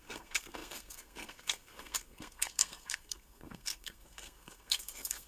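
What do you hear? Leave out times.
Close-up eating sounds of two people: steady chewing and biting with crunchy bites, many quick mouth clicks and a few louder, longer smacking moments.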